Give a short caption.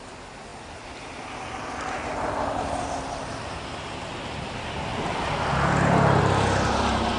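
Road traffic: about four vehicles pass one after another.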